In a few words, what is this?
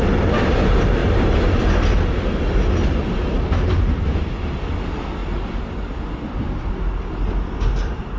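train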